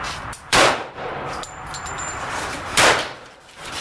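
Two shots from a Ruger LCP .380 micro pistol, about two seconds apart, each very loud and sharp, with a short ringing tail.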